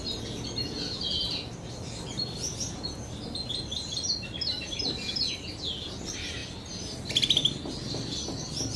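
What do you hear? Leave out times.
Small finches chirping.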